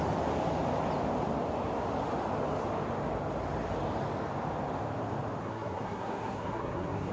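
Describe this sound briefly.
Steady traffic noise from cars and taxis driving along a multi-lane expressway, swelling and easing gently as vehicles pass.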